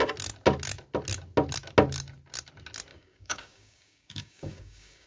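Ratchet wrench with a 16 mm spark plug socket clicking stroke after stroke as it loosens the spark plug of a 50 cc motorcycle engine. The clicks come about three a second, then thin out to a few scattered ones and stop about a second before the end.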